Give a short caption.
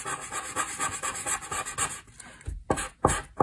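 Red felt-tip marker scribbling on paper, colouring in an area.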